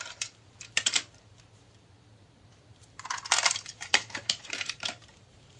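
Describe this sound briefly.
Plastic clicks and knocks as the toy trains are handled on the plastic track.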